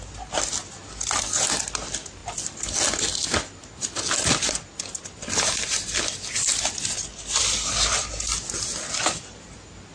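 Packaging around a clear protective phone case crinkling and rustling as it is handled and opened, in irregular crackles that stop shortly before the end.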